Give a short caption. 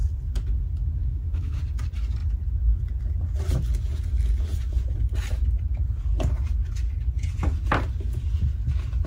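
Scattered soft rustles and scrapes from disposable-gloved hands tilting and handling a stretched canvas over a steady low hum.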